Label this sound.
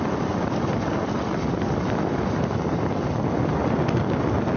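wind noise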